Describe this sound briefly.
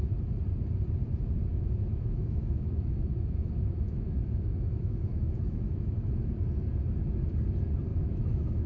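Airbus A350 cabin noise on the landing approach: a steady, loud, low rumble of engines and rushing air, heard from a window seat over the wing.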